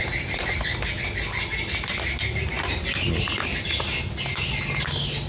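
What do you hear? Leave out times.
Plastic packaging crinkling and crackling in irregular little snaps as a foil-like anti-static pouch is pulled out of a plastic courier mailer and handled.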